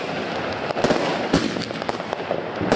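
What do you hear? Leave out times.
Consumer fireworks going off: a dense, continuous run of bangs and crackling, with many louder reports standing out.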